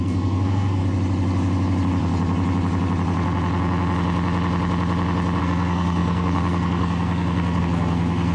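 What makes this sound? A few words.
car exhaust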